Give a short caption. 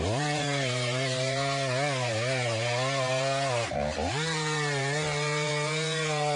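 Gasoline chainsaw cutting through the base of a standing tree to fell it. The engine runs at full throttle under load, its pitch wavering as it works through the wood, and it drops off briefly a few times before picking up again.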